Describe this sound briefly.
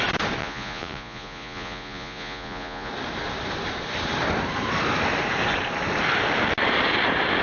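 Wind rushing over the microphone of a soaring paraglider, rising and falling in strength as it flies, with a faint wavering tone underneath.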